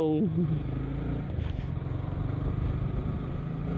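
A Yamaha sport motorcycle's engine running steadily at low speed.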